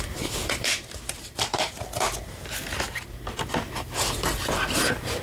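Hands handling a steelbook Blu-ray case: the disc pressed on its plastic hub, then the metal case turned and closed, giving a run of sharp clicks and taps.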